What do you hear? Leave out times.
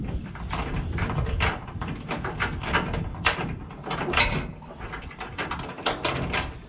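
Ratchet chain binder being cranked by hand.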